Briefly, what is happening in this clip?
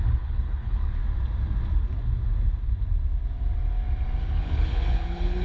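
BMW X4 M40i's turbocharged straight-six heard at the tailpipe while driving, its exhaust note rising through the gears and dropping at each upshift.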